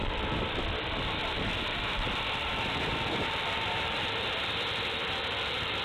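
Engine noise running steadily and loudly, from a sport ATV stuck deep in a mud pit with an excavator working beside it.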